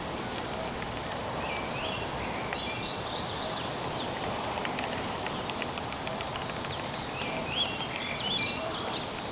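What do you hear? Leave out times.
Wild birds chirping and singing over a steady outdoor background hiss.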